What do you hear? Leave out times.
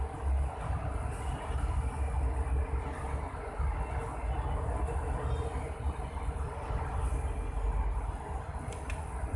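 Steady low mechanical rumble and hum with a constant thin high whine, with a few faint clicks as cables are handled.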